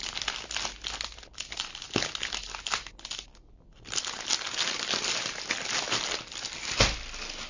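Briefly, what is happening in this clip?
Clear plastic clothing packet crinkling as it is handled and a string is tied around it.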